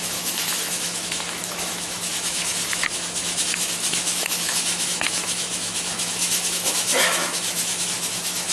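Salt shaken from a cardboard pour-spout canister into a steel mixing bowl of batter: a soft steady hiss with four light taps a little under a second apart. It is going in where baking powder should go.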